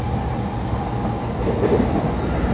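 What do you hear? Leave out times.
Onboard running sound of a JR Kyushu 811 series electric train's motor car at speed: steady rumble of wheels and running gear.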